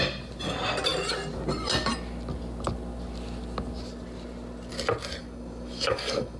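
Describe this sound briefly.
Kitchen knife chopping vegetables on a wooden cutting board.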